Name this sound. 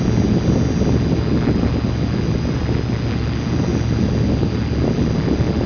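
drone motor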